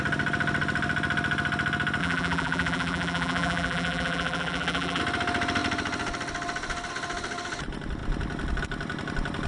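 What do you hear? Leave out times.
Single-cylinder diesel engines of two-wheel walking tractors chugging steadily as they pull loaded rice trailers through mud. The sound changes abruptly several times as different tractors pass close by.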